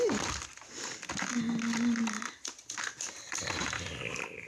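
Plastic doll packaging crinkling and crackling as it is handled and pulled about, with a brief steady hum about halfway through.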